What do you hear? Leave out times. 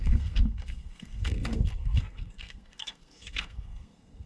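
Scattered knocks and clicks of fishing gear and hull in a small boat, over low rumbling bumps.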